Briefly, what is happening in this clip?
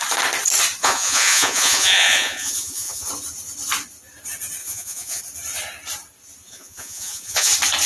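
A man's breathy, wheezing laughter in a few short bursts.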